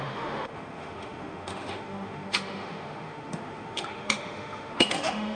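Metal spoon and fork clinking and scraping against a glass bowl of noodles, a few sharp clinks spread out over soft, wet chewing sounds.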